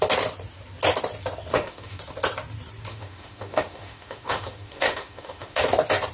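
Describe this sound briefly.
Fast touch typing on a Dell laptop's built-in keyboard, about 60 words a minute: a quick, irregular patter of key clicks.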